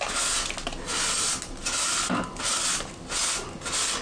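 Paper towel wiping loose grease and food chunks out of a non-stick Cosori air fryer basket, in repeated rubbing strokes about two a second. There is a single knock about halfway through.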